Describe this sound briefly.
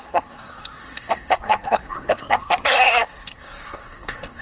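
Chickens calling.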